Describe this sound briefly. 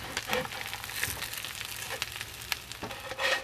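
Crumbed fish cakes sizzling as they shallow-fry in a frying pan, a steady crackling hiss.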